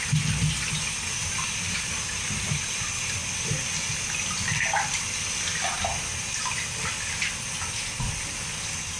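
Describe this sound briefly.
Tap water running steadily from a faucet into a plastic washbasin while a chihuahua is rinsed under it, with scattered small splashes.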